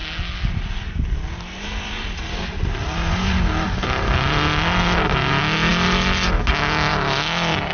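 Subaru rally wagon's flat-four engine revving up and down as the car slides through snow, heard at a distance; the engine is loudest from about three to seven seconds in. A low wind rumble on the microphone runs underneath.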